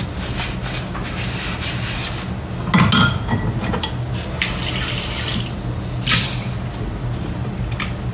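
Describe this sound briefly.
Ceramic dishes being hand-washed in a sink: water dripping and hands rubbing the crockery.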